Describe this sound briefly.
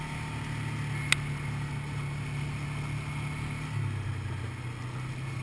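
Quad bike (ATV) engine running steadily while riding a dirt track.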